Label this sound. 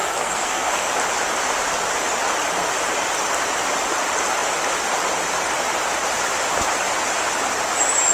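creek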